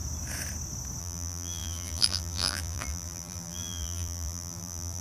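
Steady high-pitched trill, with three faint short chirps about two seconds apart and two sharp clicks a little past one and a half seconds in.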